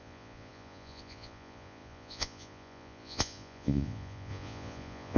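Scissors cutting jute carpet padding: a few faint snips, then two sharp snips about a second apart, followed by two dull thumps.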